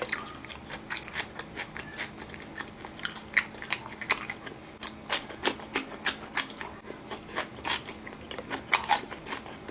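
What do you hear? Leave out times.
Close-miked chewing and wet mouth smacks of a person eating rice and spicy chicken in tomato sauce by hand, with many irregular sharp clicks.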